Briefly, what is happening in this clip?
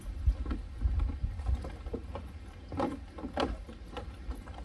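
Footsteps on a wooden boardwalk deck: scattered knocks and scuffs on the planks.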